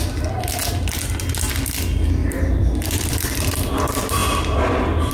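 Clear plastic candy wrappers crinkling in irregular crackles as individually wrapped jelly bear sweets are picked up and handled.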